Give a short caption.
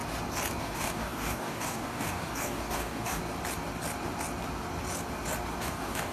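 Fabric scissors snipping through folded layers of cotton wax-print fabric along a curved cutting line.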